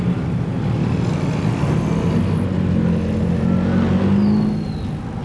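Road traffic: a motor vehicle's engine running, growing a little louder about four seconds in and then fading, before the sound cuts out for a moment near the end.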